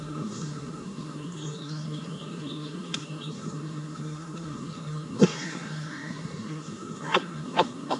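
Birds chirping over a steady low hum, with one sharp knock about five seconds in and a quick run of lighter clicks near the end.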